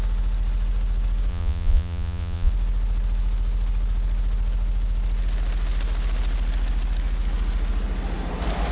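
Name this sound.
subwoofer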